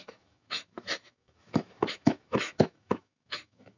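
A girl crying quietly: a string of short, irregular sniffs and breathy catches of breath.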